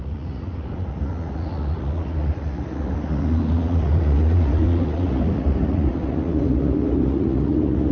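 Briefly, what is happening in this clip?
Road traffic at a street intersection: cars passing over a steady low rumble.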